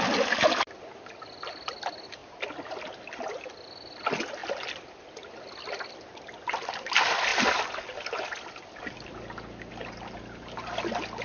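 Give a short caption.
Water splashing and trickling in irregular bursts, with a faint steady low hum underneath.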